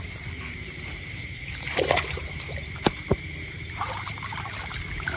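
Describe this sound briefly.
Feet wading and splashing in shallow muddy field water.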